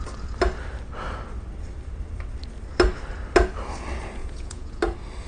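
Brass bugle being handled and set against a steel roller shaft: about four light, sharp metal knocks spread over a few seconds, over a low steady hum.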